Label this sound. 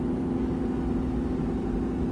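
machine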